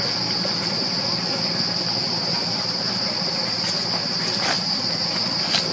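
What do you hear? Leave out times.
Steady, high-pitched drone of insects, unbroken.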